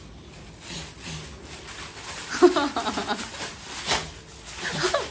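Sheets of tissue paper rustling and crinkling as a toddler grabs and flings them. A short, loud voice sound, such as a child's squeal or a laugh, comes about two and a half seconds in.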